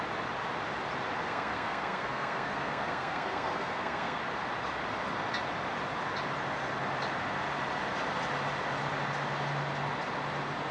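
Concrete mixer truck's diesel engine running as the truck pulls forward and turns. Its low hum grows stronger about two-thirds of the way in, over a steady hiss of site noise.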